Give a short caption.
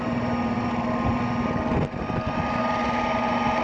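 A benchtop milling machine cutting an aluminium block with an end mill, its motor running steadily under the cut.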